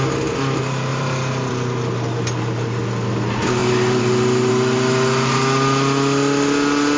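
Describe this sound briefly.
Chevy LUV race truck's engine heard from inside the cabin, revving under load as the truck laps the track.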